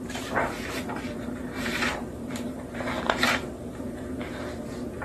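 Pages of a picture book being opened and turned by hand: a few faint paper rustles and brushes.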